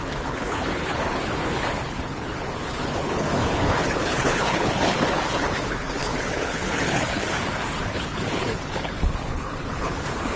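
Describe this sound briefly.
Sea waves washing and breaking against breakwater rocks, swelling and easing, with wind buffeting the microphone.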